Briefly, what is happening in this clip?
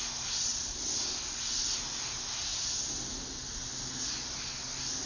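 Airbrush spraying paint: a steady hiss of air and paint at the nozzle that swells and eases in short passes.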